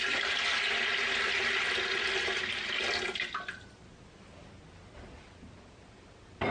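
Water poured from a glass jar into an empty 23-quart Presto aluminium pressure canner, splashing onto the metal bottom for about three and a half seconds before it stops. Near the end comes a short knock.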